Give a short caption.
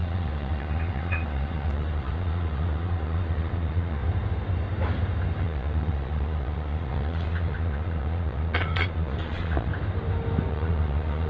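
Diesel locomotive engine running with a steady low drone as the locomotive rolls slowly along the track, with a few sharp metallic clinks from the wheels and rails.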